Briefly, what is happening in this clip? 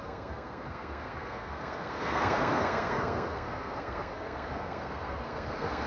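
Baltic Sea surf.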